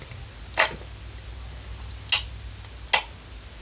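Three short, sharp clicks at uneven spacing, about a second or more apart, given as the sound of a shovel chopping off a snake's head.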